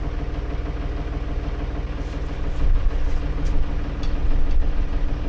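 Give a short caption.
Valmet 505 tractor's engine running steadily while the three-point hydraulic lift is worked up and down to purge air from the freshly refitted lift cylinder.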